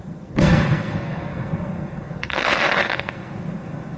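Aerial firework shell bursting with one sharp bang about half a second in that echoes away, followed a couple of seconds later by a short hissing rush of about a second.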